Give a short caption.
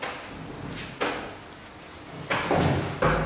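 Short knocks and scrapes of a plasterer's corner rule being pressed against the wall and into fresh gypsum plaster, a few at a time.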